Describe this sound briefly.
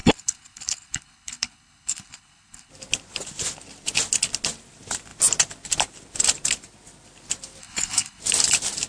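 African grey parrots' beaks clicking, gnawing and scraping at small plastic toy cars: irregular ticks and short scratchy rasps.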